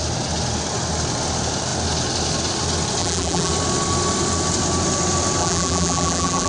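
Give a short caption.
Tractor-driven wheat thresher running steadily under load as sheaves are fed in: a constant engine drone with a fast low pulsing.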